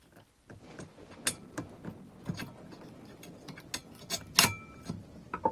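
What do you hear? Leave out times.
Hand tools clinking and tapping against the metal parts of an antique brass blowtorch being taken apart. Scattered sharp clicks over a low handling rumble.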